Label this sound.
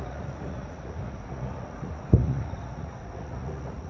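firework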